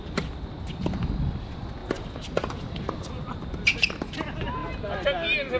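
Tennis ball struck by rackets and bouncing on a hard court during a rally: a series of sharp, irregularly spaced pops. Voices and laughter come in near the end.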